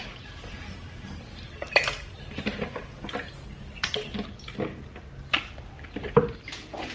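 Raw chicken pieces being washed by hand in a plastic bowl of water: water sloshing and dripping, with scattered knocks of the plastic and glass bowls against each other and the cutting board.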